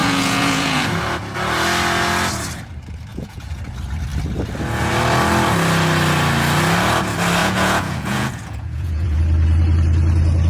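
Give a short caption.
A 1982 Chevy Camaro Z28 drag car's V8 doing burnouts, held at high revs with the rear tyres spinning, the revs rising and falling.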